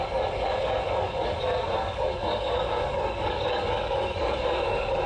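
HO scale model train rolling along the track, its wheels making a steady rolling noise on the rails, picked up by a camera riding on the train.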